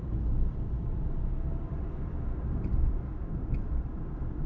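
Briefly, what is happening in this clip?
A moving car's engine and tyre noise: a steady low rumble with a few faint clicks.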